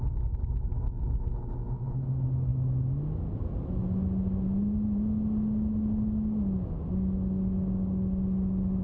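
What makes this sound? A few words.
model airplane motor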